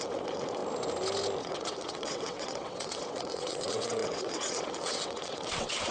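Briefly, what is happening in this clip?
Easy Star RC plane's electric motor and rushing air, the motor's pitch sliding up and down a few times as it glides in.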